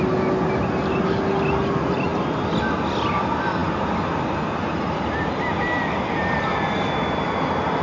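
Birds chirping in short, scattered calls over a steady, even rushing background.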